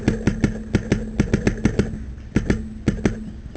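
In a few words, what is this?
paintball marker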